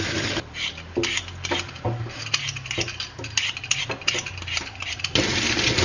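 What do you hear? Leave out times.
Steady low rumble inside a moving train carriage.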